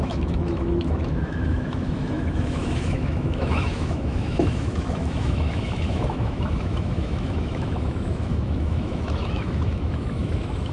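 Steady low rumble of wind and water lapping along a rocky shoreline, with one sharp click about four and a half seconds in.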